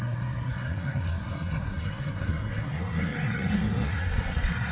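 FMS Avanti S electric ducted-fan RC jet in flight: a steady low rumble with a faint high whine.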